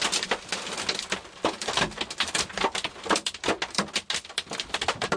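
Heavy hail pelting a car's body and windows: a dense, irregular clatter of hard hits.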